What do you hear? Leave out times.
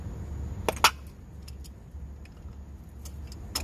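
Sharp metallic clicks and clinks of channel lock pliers and brass gas fittings as an old RV propane regulator is unscrewed and taken off.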